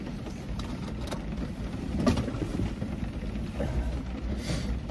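Rain pelting on the roof of a car, heard inside the cabin as a steady hiss over a low rumble, with a few faint clicks and a brief louder hiss near the end.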